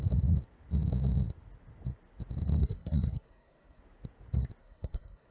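Low rumbling bursts with a few small clicks: handling noise on the microphone as the kaleidoscope is turned against the camera.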